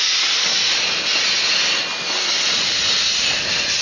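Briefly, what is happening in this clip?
Narrow-gauge steam locomotive NM25, an ex-Commonwealth Railways NM class engine built in 1925, hissing steam from its open cylinder drain cocks while shunting.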